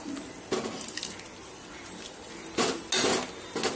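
A metal ladle stirring bottle gourd slices in a thick yogurt gravy in a metal pot: scattered scrapes and clinks of the ladle against the pot. A louder cluster of knocks comes about three seconds in, and a few more near the end.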